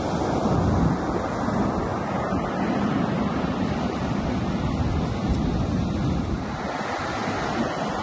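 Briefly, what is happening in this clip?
Shallow surf washing onto a sandy beach, a steady rush of breaking water, with wind buffeting the microphone.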